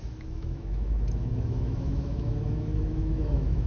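Car engine and road rumble heard from inside the cabin as the car pulls away from a stop and speeds up, growing louder about a second in.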